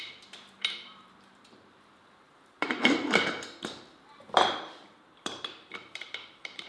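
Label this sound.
water pouring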